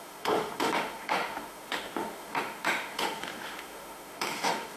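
Metal spoon clinking against a glass mixing bowl while stirring raisins in melted butter: sharp, irregular clinks about twice a second.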